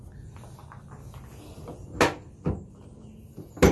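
Newly fitted tailgate handle on a 1999–2006 Chevrolet Silverado being worked and the tailgate latch releasing: two light clicks about two seconds in, then one sharp, loud latch clack near the end.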